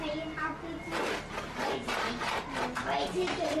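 Indistinct chatter of adults and children in a small room, with a few short knocks and rustles among the voices.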